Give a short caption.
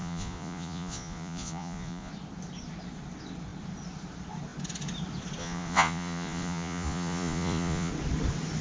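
Low rumble on the microphone with a few light metal clinks as camping cookware and a stove's wire grill are handled.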